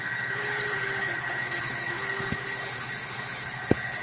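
Steady hum of industrial machinery with a constant high whine, and a couple of light clicks.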